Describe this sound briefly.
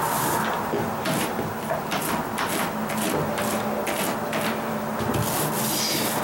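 Paint roller on an extension pole rolled back and forth over a bare OSB plywood deck floor, a rough rubbing swish.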